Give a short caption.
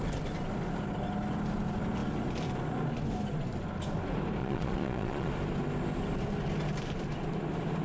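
Scania diesel engine of an Ikarus EAG E94 bus running while under way, a steady low hum heard from inside the passenger cabin.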